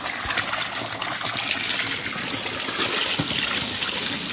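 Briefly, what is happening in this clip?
Water running from a stone public fountain's metal spout and splashing into a plastic bottle being filled.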